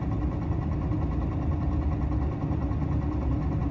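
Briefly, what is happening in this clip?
Nissan Diesel Space Runner RA city bus (PKG-RA274KAN) with its diesel engine running steadily, a low even hum throughout.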